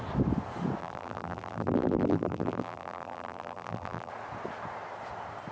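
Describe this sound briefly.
Footsteps and handling knocks from walking with a handheld camera, with wind on the microphone.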